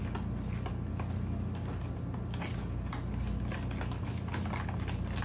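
A spoon stirring a mayonnaise dressing in a bowl, knocking against the sides in a run of irregular light clicks.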